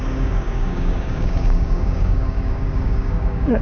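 Steady outdoor rumble of wind buffeting the microphone over constant street and traffic noise, with no distinct single event.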